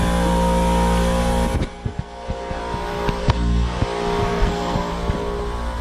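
Electric air compressor running with a steady hum. About one and a half seconds in it drops off sharply to a quieter hum, with scattered light knocks of footsteps.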